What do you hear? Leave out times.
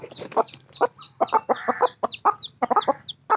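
Chickens pecking grain off hard, bare ground close by.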